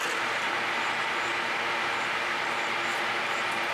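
Steady, faint background hiss with a low hum and no distinct events.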